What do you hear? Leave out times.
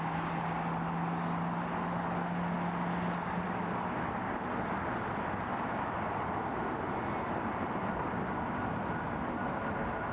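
Jet airliner engines producing a steady, loud rushing noise.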